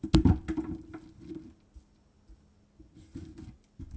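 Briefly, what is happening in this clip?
A deck of oracle cards being handled on a table: rapid papery clicking of the cards being shuffled.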